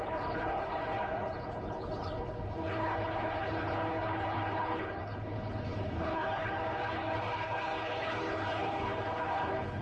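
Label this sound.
train horn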